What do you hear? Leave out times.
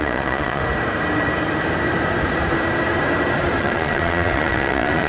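E5 series Shinkansen train running along an underground station platform. A steady high whine holds for most of the time over the rolling noise, and a hiss grows louder past the two-thirds mark.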